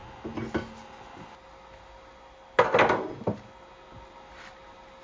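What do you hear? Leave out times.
A few knocks and clunks.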